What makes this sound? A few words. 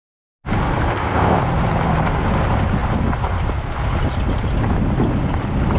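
wind noise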